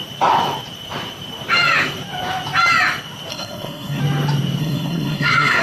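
A crow cawing several times, short harsh calls about a second apart, over a faint steady high-pitched whine.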